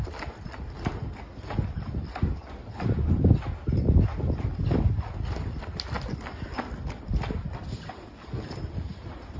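Hoofbeats of a ridden horse striking the dirt footing of an arena, a rapid run of dull thuds.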